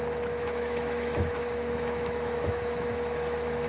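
Steady electrical hum over quiet room tone, with faint rustling of hair as a braid is undone by hand and two soft thumps, about one and a half and two and a half seconds in.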